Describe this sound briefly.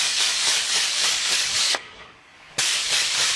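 Homemade pneumatic power hammer, a hydraulic cylinder run on compressed air through Arduino-controlled valves, cycling its ram. Compressed air exhausts from the valves in a loud, rapidly pulsing hiss with every stroke.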